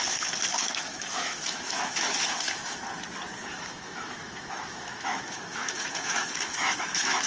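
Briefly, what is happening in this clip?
Wet German Shepherds on a wet concrete and gravel shore.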